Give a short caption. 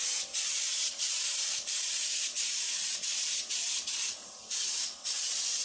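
A spray gun hisses as it sprays wood finish onto a wooden sofa frame.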